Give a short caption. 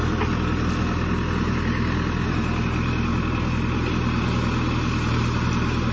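JCB 3DX backhoe loader's diesel engine running steadily while the backhoe digs in wet mud.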